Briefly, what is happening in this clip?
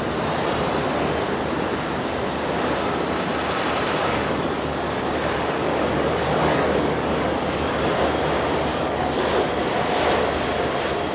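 Jet noise from a Boeing 747-400 freighter's four turbofan engines on final approach: a steady rumble with a faint whine, growing gradually louder as the aircraft comes closer.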